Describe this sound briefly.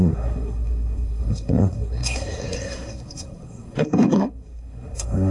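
Power tools and metal parts being handled in a plastic tool case, with a short run of light metal clinks, over a low rumble.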